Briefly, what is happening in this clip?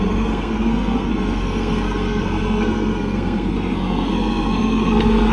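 Diesel engines of a Hyundai 140 crawler excavator and farm tractors running steadily while the excavator loads soil into a tractor trolley.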